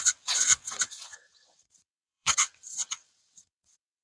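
Footsteps crunching through grass and dry leaves: a quick run of steps in the first second and a half, then a few more a little past the middle.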